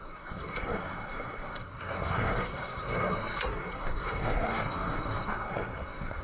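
Small waves lapping and sloshing against shoreline rocks, with wind rumbling on the microphone and a few faint clicks.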